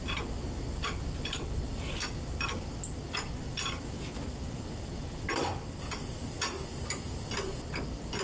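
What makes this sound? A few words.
ticking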